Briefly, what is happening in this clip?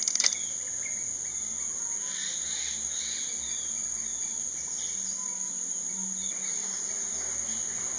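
Forest ambience: a steady, high-pitched drone of insects, with small birds chirping now and then and a few sharp clicks.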